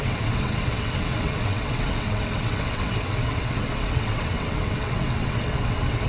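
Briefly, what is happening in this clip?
Claas Jaguar 970 self-propelled forage harvester, MAN diesel engine, running steadily under load while cutting corn silage: a constant low drone from the engine and cutting machinery with a steady hum.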